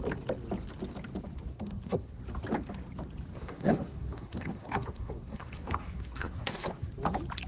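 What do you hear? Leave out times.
Small waves lapping and slapping against the hull of a small inflatable boat over a steady low rumble, with scattered sharp knocks.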